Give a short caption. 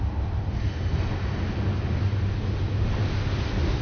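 Loaded coal train's open hopper cars rolling past close by, their steel wheels running steadily on the rails.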